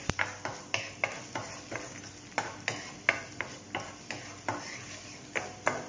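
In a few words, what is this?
frying garlic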